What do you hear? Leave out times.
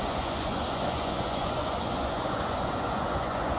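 Small ocean waves breaking and washing up a sandy beach.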